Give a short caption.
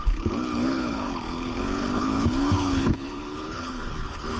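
Husqvarna TX 300 two-stroke dirt bike engine revving up and down repeatedly.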